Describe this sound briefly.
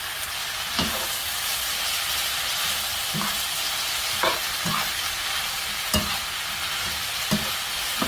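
Shredded potatoes and carrots sizzling in oil in a frying pan as they are stir-fried.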